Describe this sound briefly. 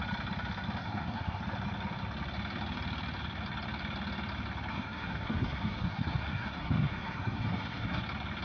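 Massey Ferguson 9500 Smart 58 hp diesel tractor engine running steadily under load while pulling a plough through the field.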